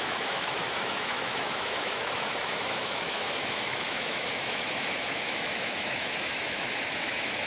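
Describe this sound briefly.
Shallow forest stream running over rocks and stones, a steady rushing and rippling of water.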